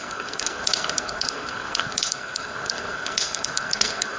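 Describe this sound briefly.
Wood campfire crackling.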